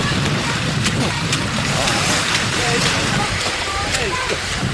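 Wind buffeting the camcorder microphone with a heavy rumble over small waves washing onto a shingle beach, with faint distant voices.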